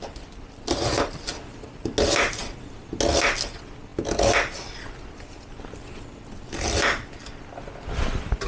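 Kitchen knife roughly chopping an onion on a wooden chopping board: five sharp cuts about a second apart, each blade stroke ending in a knock on the board, with a pause before the last, and a few lighter taps near the end.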